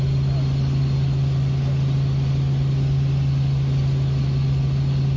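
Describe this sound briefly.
Helicopter in cruise flight heard from inside the cabin: a loud, steady drone of engine and rotors with a strong low hum and a faint high whine above it.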